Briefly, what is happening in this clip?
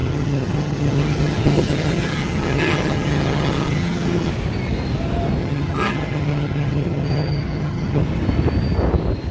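Busy city street traffic: a steady rumble of engines and road noise.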